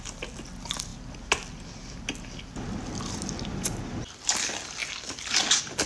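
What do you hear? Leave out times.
Close-miked eating: crunching bites into breaded fried chicken tenders and chewing, with many sharp crunches.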